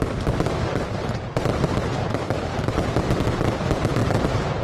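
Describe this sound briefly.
A dense, unbroken barrage of fireworks.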